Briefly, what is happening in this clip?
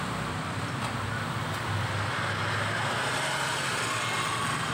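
Road traffic going past.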